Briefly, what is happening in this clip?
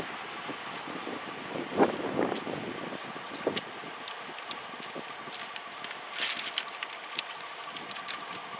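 Pair of Finnish Dv15 and Dv16 diesel-hydraulic locomotives running through a rail yard, their engines heard steadily over scattered clanks and knocks of wheels on the track.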